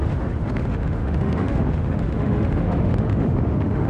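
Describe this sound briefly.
Wind buffeting the microphone of a moving motorcycle, with the bike's engine and tyre noise on the concrete road underneath, steady.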